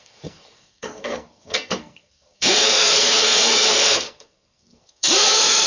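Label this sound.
compressed air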